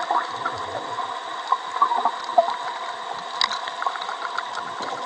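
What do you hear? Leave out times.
Underwater bubbling and gurgling of gas escaping from the divers' rebreather and mask gear.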